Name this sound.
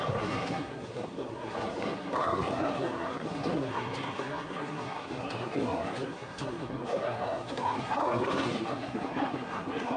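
bowling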